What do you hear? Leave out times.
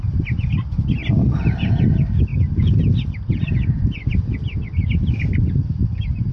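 A flock of three-week-old meat chicks peeping, many short high cheeps overlapping without pause, over a low rumble.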